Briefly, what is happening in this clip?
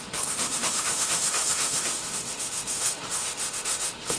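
A brush scrubbing alcohol-wet flux off a ZOTAC GeForce GTX 1050 Ti graphics card's circuit board around the GPU chip.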